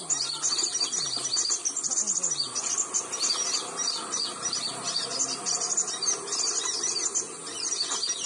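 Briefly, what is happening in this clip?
Sunbird calls played from an MP3 player as a trapping lure: rapid, high chirping and twittering, with a steady high insect drone behind.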